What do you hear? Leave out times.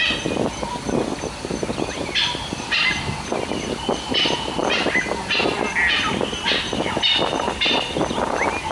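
Birds chirping and calling almost without pause: many short, high calls, several with a quick downward sweep.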